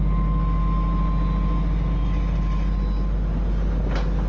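Fishing boat's engine running steadily, a low hum with no change in speed. A single brief click about four seconds in.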